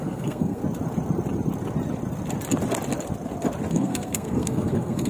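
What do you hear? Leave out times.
Fat-tyre mountain bike rolling over a rough dirt track, with wind rushing over the microphone.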